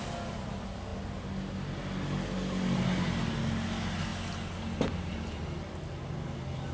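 Steady low mechanical hum of a running motor, with one sharp click about five seconds in.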